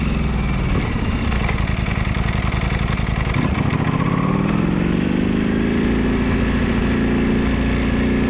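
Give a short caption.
Ducati Panigale V4S's V4 engine, fitted with a dry clutch, heard from the rider's seat on the move.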